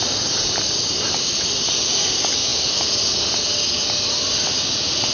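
Steady, high-pitched chorus of insects in the background, with faint scattered ticks.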